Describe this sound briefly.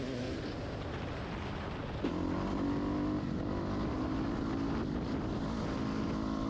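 Kawasaki KX450F single-cylinder four-stroke dirt bike engine heard from on board while riding off-road, revving up and falling back again and again as the rider accelerates, shifts and rolls off, with wind rushing over the camera.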